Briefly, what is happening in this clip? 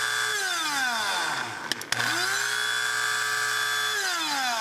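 Mr. Coffee electric blade coffee grinder grinding coffee beans in two pulses.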